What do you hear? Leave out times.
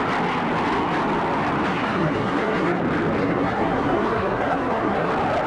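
F/A-18C Hornet's twin GE F404 turbofan engines at takeoff power during the takeoff roll and liftoff.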